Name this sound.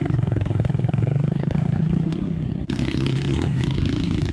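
dirt bike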